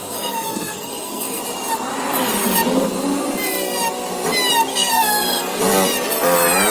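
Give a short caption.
Small rotary tool with a cut-off wheel cutting a thin ABS plastic front lip spoiler.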